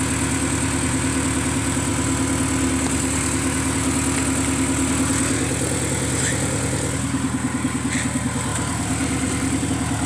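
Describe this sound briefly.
Acura Integra's B18B1 1.8-litre DOHC four-cylinder engine idling steadily, freshly fitted with a new timing belt, water pump and oil pump.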